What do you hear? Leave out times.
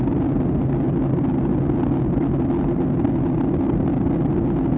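Steady, deep drone of a jet airliner in flight, the engine and airflow noise heard inside the passenger cabin.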